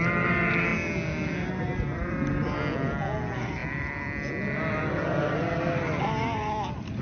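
A flock of sheep bleating, many calls overlapping without a break, with the loudest bleats near the start and again about three and a half seconds in.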